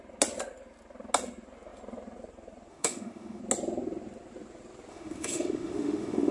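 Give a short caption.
A machete blade chopping into a rotten tree trunk.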